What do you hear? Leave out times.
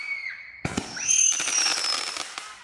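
Fireworks going off: dense, rapid crackling pops.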